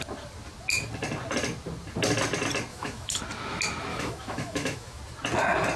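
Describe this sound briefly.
Small steel cap screws and machined steel parts being handled and set into a steel slotter assembly by hand: scattered light scrapes and clicks, with a few sharp metallic tinks.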